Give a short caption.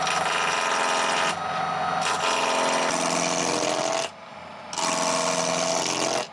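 JET mini wood lathe running while a turning tool cuts a spinning wood blank in repeated passes.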